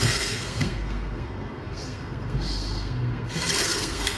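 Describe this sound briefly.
Overhead X-ray tube and collimator assembly being pulled and slid into position.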